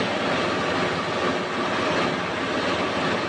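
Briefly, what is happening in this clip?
Mobile crane's engine running with a steady, dense mechanical noise and a faint hum, without a break.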